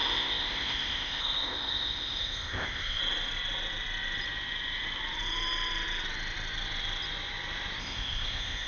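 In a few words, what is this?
RC helicopter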